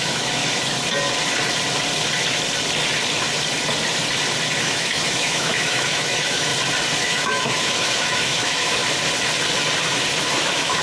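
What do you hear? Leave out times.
Cornstarch-coated chicken wings frying in hot oil: a steady sizzling hiss.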